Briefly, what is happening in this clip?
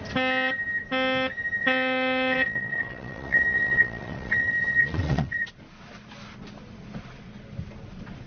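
Škoda Varsovia metro train's door-closing signal: repeated short high beeps, plus three short low buzzer tones of the same pitch.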